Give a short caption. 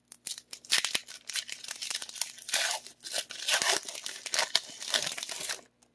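Foil wrapper of a Pokémon booster pack being torn open by hand: a few light crinkles.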